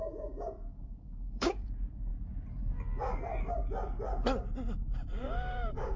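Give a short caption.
Repeated short animal yelps and whines, rising and falling in pitch.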